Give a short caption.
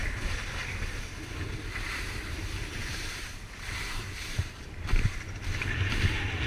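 Skis hissing and scraping over packed snow, with wind buffeting a point-of-view action camera's microphone; the rush swells and eases with the turns.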